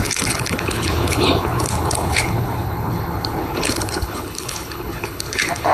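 Someone chewing and crunching a foil-wrapped candy close to the microphone, with scattered short crackles.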